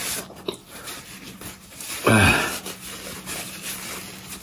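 Paper towel rustling faintly as greasy hands are wiped, with a small click about half a second in. About two seconds in comes one short low tone, falling in pitch, the loudest sound here.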